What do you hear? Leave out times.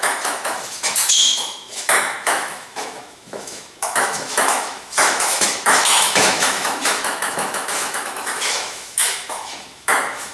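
Table tennis rallies: a ping-pong ball clicking off rubber paddles and the tabletop in quick, irregular runs, with short breaks between points.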